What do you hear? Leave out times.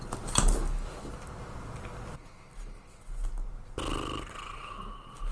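Small parts being handled on a workbench: an irregular run of light clicks, knocks and rattles as 3D-printed plastic parts are moved about and small metal screws clink.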